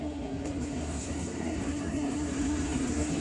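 E55 mini excavator running steadily at work, its diesel engine and hydraulics giving a constant low rumble with a steady hum on top, while it swings a bucket of backfill dirt over the trench.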